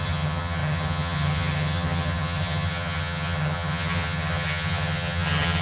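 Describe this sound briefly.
Farm tractor engine running steadily under plowing load.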